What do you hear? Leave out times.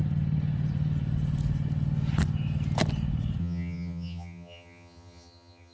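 Scissors snipping pea pods off the vine.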